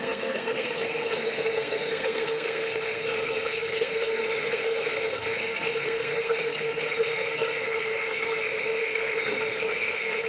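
Electric blender with a glass jug running steadily, blending a drink: one constant motor whine that holds its pitch throughout.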